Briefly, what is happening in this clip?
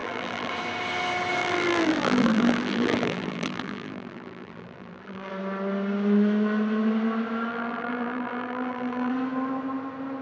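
Rebellion R-13 LMP1 prototype's Gibson GL458 4.5-litre V8 racing past at speed.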